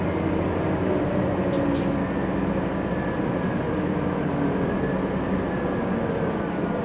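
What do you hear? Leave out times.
Cabin sound of a 2003 New Flyer D60LF articulated diesel bus on the move: its Detroit Diesel Series 50 inline-four and Allison B500R automatic transmission running under a steady road rumble.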